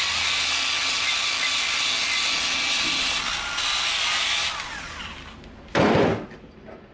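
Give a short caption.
Handheld power tool running at high speed as it grinds old head gasket material off an ATV cylinder head.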